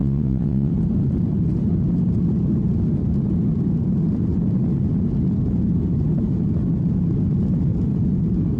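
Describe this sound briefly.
Boeing 737-800's CFM56 jet engines and cabin noise heard from a window seat over the wing while the airliner taxis: a low, steady noise.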